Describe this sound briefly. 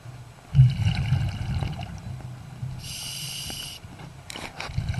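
Scuba diver breathing through a regulator underwater.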